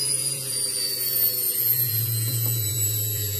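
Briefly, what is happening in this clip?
Brushed universal motor of the washing-machine type running under a triac speed controller.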